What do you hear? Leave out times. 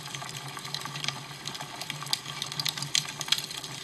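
Fireplace fire crackling, with frequent small pops over a steady rushing hiss and a low steady hum.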